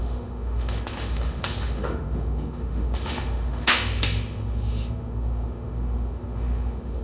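A few light knocks and clicks of tools and parts being handled on a workbench, over a steady low electrical hum.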